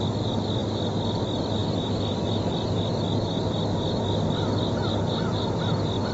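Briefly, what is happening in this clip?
A steady, rapidly pulsing insect chorus over the low, distant rumble of a freight train's diesel locomotives, an SD70AC and a CW60AC, working back up to track speed.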